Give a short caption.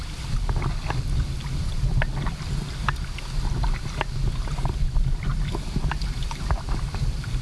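Kayak paddle strokes in the sea: water splashing and dripping off the blades in frequent small, sharp splashes, over a constant low rumble of wind on the microphone.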